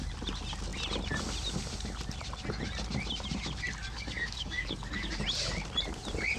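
A brood of ducklings peeping continuously, many short high peeps overlapping one another.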